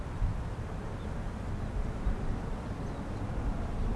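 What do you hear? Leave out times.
Low, unsteady rumble of a distant Boeing 767-300 airliner's jet engines as it approaches to land, with wind noise on the microphone mixed in.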